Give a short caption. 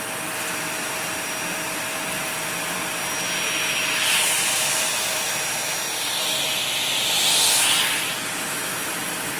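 Vacuum cleaner running steadily on carpet, a constant rushing hiss with a steady whine, picking up hair and loose diamond painting drills.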